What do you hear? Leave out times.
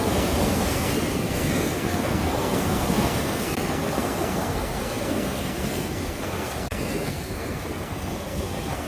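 Sea waves breaking and washing over shoreline rocks.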